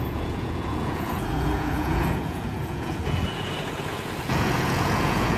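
Diesel engines of state transport buses running at low speed as the buses pull away and manoeuvre, a steady low rumble that steps up louder about four and a half seconds in.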